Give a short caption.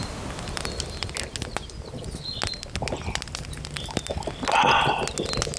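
Wood fire crackling with irregular sharp pops of varying loudness.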